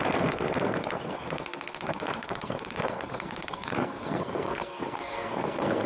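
Rapid series of sharp cracks and knocks from hammering and prying apart the wooden boards of a shed, sped up with time-lapse footage.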